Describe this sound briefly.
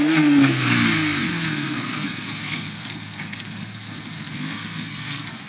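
Suzuki SJ413's 1.3-litre four-cylinder petrol engine revving in about six bursts, each rising and falling in pitch, with lower running between them, as the 4x4 works up and over rocks on a steep climb.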